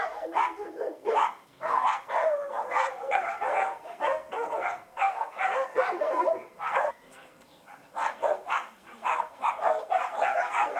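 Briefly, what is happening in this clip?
Dogs, likely puppies, barking and yipping in a long run of short calls in quick succession.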